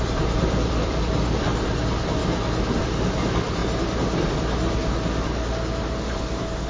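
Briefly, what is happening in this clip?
GE 45-ton diesel locomotive running along the track, heard from its own platform: a steady engine drone with a steady higher tone over it and a few faint clicks.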